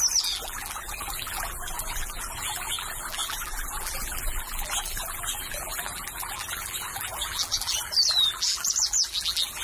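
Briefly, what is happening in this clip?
Steady trickling and splashing of water from a garden birdbath fountain, with short high bird chirps over it.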